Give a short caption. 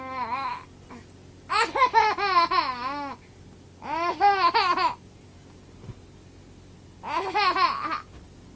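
A baby laughing in five separate bursts with pauses between them. The first burst is a longer held note; the others are quick runs of high rising-and-falling laughs.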